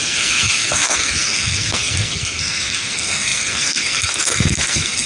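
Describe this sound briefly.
Rainforest undergrowth: a steady high hiss of forest ambience, broken by a handful of sharp snaps and rustles of twigs and leaves.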